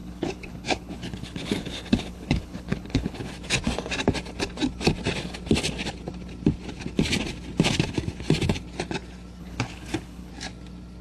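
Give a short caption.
Loose glitter being tipped off a folded sheet of paper back into a small plastic jar: paper rubbing and scraping against the jar's rim, with many light ticks and taps.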